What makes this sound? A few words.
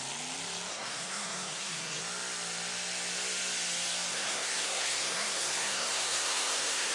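tractor engine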